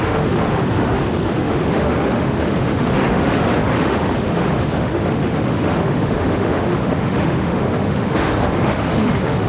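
Steady wind noise rushing over the microphone of a Suzuki Gixxer SF 250 motorcycle ridden at speed, with the bike's running and road noise mixed underneath.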